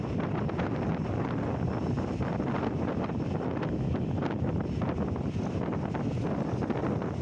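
Wind buffeting the microphone, a steady loud rush.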